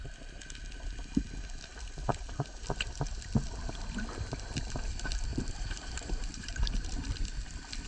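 Underwater sound picked up by a GoPro in its waterproof housing: a muffled low wash of water with many scattered short clicks and pops, and a faint steady high hum.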